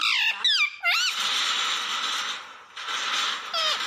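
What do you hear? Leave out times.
Rose-ringed parakeet squawking.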